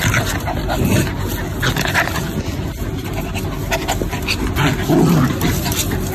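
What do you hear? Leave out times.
Husky puppies play-fighting: panting with short yips and vocal bursts.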